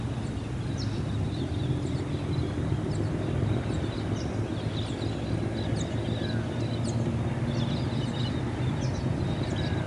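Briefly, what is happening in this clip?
Brill Model 75 railcar's engine running as it pulls away and draws nearer, growing steadily louder, with birds chirping throughout.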